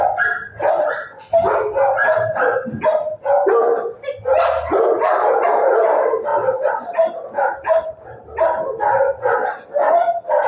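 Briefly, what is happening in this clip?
Dogs in a shelter kennel barking continuously, with short barks piling on one another without a pause.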